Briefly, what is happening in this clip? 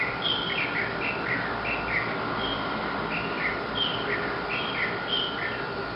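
Small birds chirping: many short, falling notes in quick runs, over a steady outdoor hiss and a faint thin steady tone.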